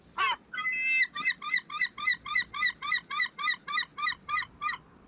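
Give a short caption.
Herring gull giving its long call.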